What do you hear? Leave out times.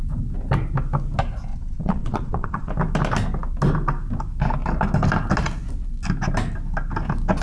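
Scattered clicks, taps and knocks of plastic and metal parts as an outlet extension box base is fitted over a wall receptacle and worked with a screwdriver.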